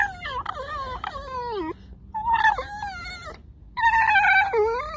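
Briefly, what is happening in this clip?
Tame red fox making squeaky, whining calls: three drawn-out calls with wavering pitch that bends down at the ends, the last the longest.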